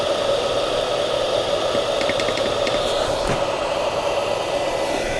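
Hot air rework handpiece of a Yihua 8786D station blowing a steady stream of air: an even hiss from its fan. A quick run of light clicks about two seconds in, and a single soft knock a second later.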